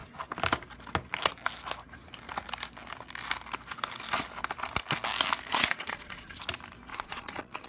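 Hands prying and tearing open a die-cast toy car's plastic blister and cardboard backing card: irregular crinkling, crackling and tearing of the packaging.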